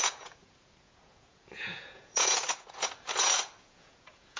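Metal spanners clinking and clattering against each other in a plastic toolbox as a hand rummages through them, in three separate clatters, with a few light clicks near the end.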